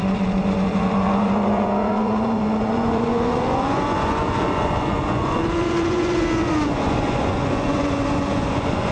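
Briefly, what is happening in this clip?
2014 Honda CBR1000RR SP's inline-four engine at racing revs, its pitch climbing through the gears and dropping on downshifts as the bike is ridden hard around a race track.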